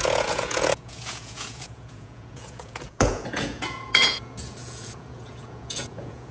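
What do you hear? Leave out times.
Cooking sounds: metal bowls, pans and utensils clinking and knocking, with liquid being poured into a stainless mixing bowl.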